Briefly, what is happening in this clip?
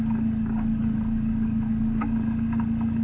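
Neon race car's four-cylinder engine idling steadily at an even, unchanging pitch while the car sits stationary, heard from inside the stripped, caged cabin.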